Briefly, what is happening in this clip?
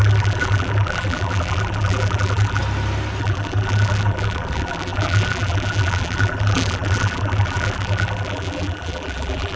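HMT tractor's diesel engine running steadily while the tractor is driven, heard from the driver's seat.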